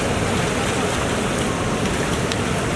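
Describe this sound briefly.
Steady rush of water pouring over a dam spillway and churning through the river below.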